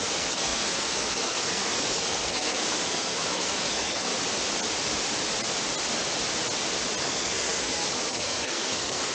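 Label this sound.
waterfall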